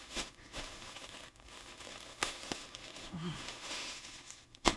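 Packaging crinkling and rustling as a folded t-shirt is unwrapped and pulled out, with a few sharp crackles along the way, the loudest about four and a half seconds in.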